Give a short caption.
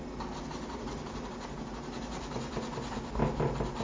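Paintbrush scrubbing and spreading acrylic paint on canvas in faint, irregular strokes that come in clusters, over a low steady hum.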